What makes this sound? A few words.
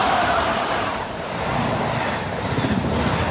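freight train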